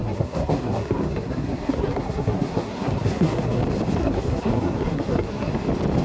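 Steady rumble of a running train heard from on board, with wind buffeting the microphone.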